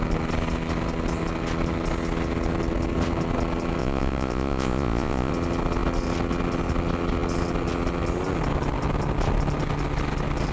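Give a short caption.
Z200S sport motorcycle engine at full throttle on a top-speed run, through an open Akrapovic dual-outlet muffler with big elbow and no silencer. Its pitch climbs slowly as it pulls.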